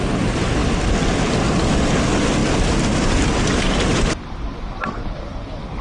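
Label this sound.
wind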